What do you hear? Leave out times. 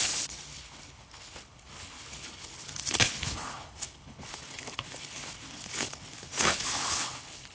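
A hand rummaging and pulling through dense grass littered with small plastic fragments, rustling and tearing the blades. It comes in irregular bursts, with a few sharp snaps.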